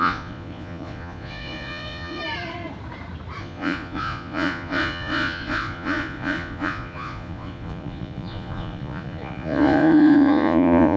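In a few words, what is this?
duck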